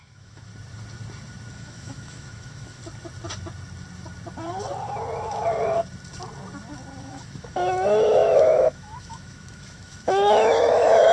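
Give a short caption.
Backyard chickens calling: roosters crowing several times.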